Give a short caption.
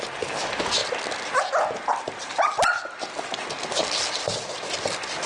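A litter of puppies eating together from a plate of meat: many small clicks and smacks throughout.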